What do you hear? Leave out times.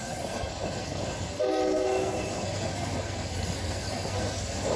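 Amtrak Cascades passenger train pulling out: its multi-tone horn sounds five loud blasts, the fourth short, while the coaches roll past with clattering wheels.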